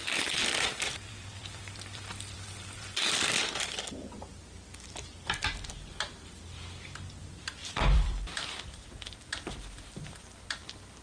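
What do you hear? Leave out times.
Sliced meat sizzling on the hot nonstick plates of a Black+Decker 3-in-1 sandwich maker.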